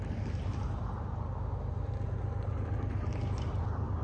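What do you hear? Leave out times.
Diesel locomotives of a CSX freight train running.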